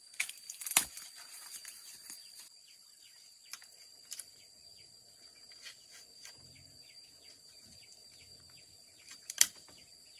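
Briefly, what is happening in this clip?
Bamboo poles knocking against each other as they are handled, with a few sharp knocks.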